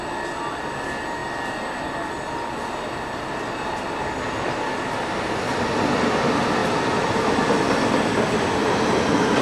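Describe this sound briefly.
Stockholm commuter train, an X60 electric multiple unit, arriving at an underground station platform.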